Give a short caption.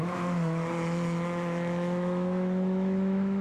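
Competition car's engine driven hard through a tight slalom course, its pitch climbing under acceleration and dropping sharply several times.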